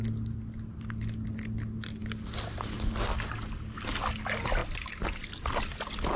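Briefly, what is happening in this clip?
Water sloshing and splashing with scattered clicks and knocks of handling.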